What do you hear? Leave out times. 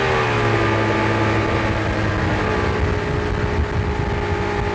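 Mercury outboard motor driving a speedboat at speed.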